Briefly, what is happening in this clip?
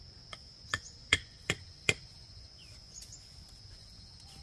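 Sharp knocks of a wooden block hammering a thin stake into the ground, in quick runs of a few strikes.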